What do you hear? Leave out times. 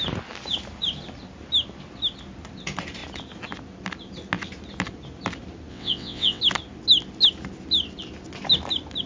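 Baby chick peeping.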